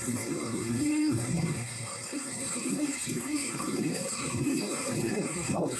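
Floodwater rushing and churning through a street, an irregular splashing wash with a short louder splash about five and a half seconds in.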